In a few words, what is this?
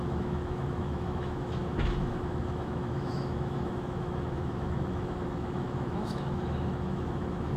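hum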